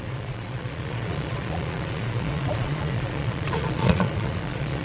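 Water boiling in the steel inner pot of an electric pressure cooker, a steady hiss over a low hum, with light knocks of glass jars being set into the pot just after the start and again as a short cluster about four seconds in.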